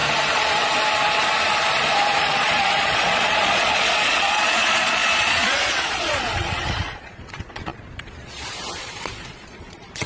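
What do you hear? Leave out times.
Milwaukee M18 Fuel 16-inch cordless brushless chainsaw spinning up and cutting through a log, its whine dropping in pitch as the chain bogs into the wood and rising again as it clears.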